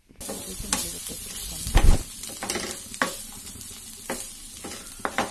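Diced bitter gourd sizzling in oil in a nonstick frying pan while a spatula stirs and scrapes through the pieces in short, uneven strokes. A loud knock about two seconds in.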